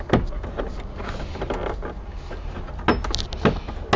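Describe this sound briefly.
Plastic retaining clips of a 2008 VW Jetta's lower dash trim bezel snapping loose as the panel is pried off by hand: a scattered series of sharp plastic clicks and knocks, about six loud ones, with the panel creaking between them.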